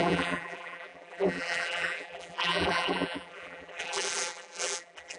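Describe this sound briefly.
Heavy breathing of a person walking uphill.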